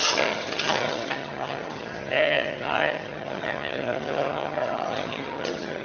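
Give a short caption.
Steel longsword blades clashing in a fencing bout.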